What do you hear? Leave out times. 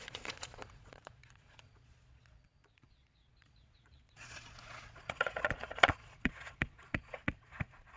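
Hands working in grass and soil: rustling and crinkling with scattered sharp clicks and taps.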